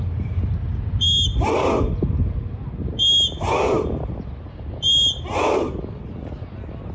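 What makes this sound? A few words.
whistle and group shout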